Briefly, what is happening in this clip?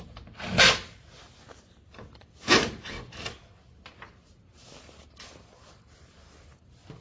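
Intermittent knocks and bangs, about six spread out with pauses between, from an old sectional garage door being taken apart and removed by installers.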